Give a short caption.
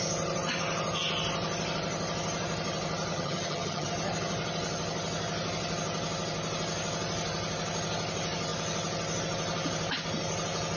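Steady hum of running machinery made of several even tones.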